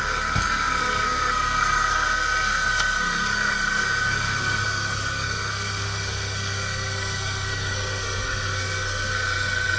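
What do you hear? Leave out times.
Bench grinder's capacitor induction motor running steadily with an even electric hum and whine, now running after its capacitor was replaced.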